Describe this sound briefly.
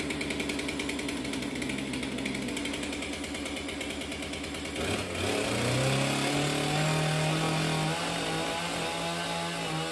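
Stihl two-stroke chainsaw idling with an even, pulsing beat.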